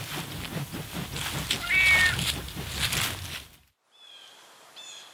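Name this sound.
cat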